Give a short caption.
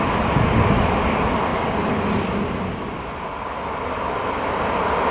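Jet airliner engines running at taxi power: a steady whine over a broad rumble.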